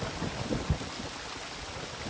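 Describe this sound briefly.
Muddy flash-flood water rushing and churning down a rocky desert slope in a steady roar, with irregular low gusts of wind buffeting the microphone.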